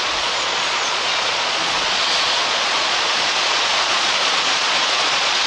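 Steady outdoor background hiss, even and without distinct events, with soft swells of higher hiss every few seconds.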